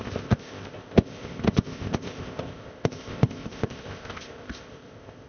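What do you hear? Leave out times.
Fireworks display: a dense, rapid run of bangs and crackles from bursting fireworks.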